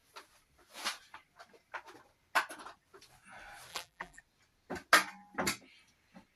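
Irregular clicks and taps of typing on a laptop keyboard, a few keystrokes at a time with pauses between, and a couple of soft breathy puffs.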